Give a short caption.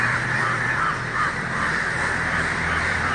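A flock of crows cawing continuously, many calls overlapping.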